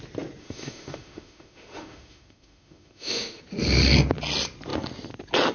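Sneakers scuffing and scraping on a concrete slab during a climb: light scuffs at first, then a loud scrape and a heavy thump about three and a half seconds in, and another scrape near the end.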